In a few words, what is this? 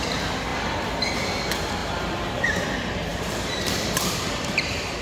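badminton rally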